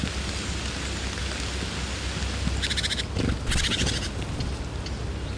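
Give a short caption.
Woodland pond ambience.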